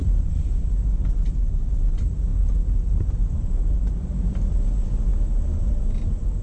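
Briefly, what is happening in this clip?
Steady low rumble of engine and tyres heard from inside a moving car.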